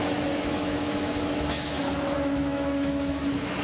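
Workshop machinery running, a steady mechanical drone with a hum that dips slightly in pitch about halfway through.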